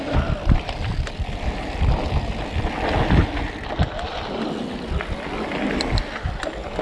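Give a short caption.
Riding noise from a camera mounted on an electric mountain bike: wind buffeting and tyre rumble over a bumpy dirt trail and boardwalk, with frequent jolts and rattles.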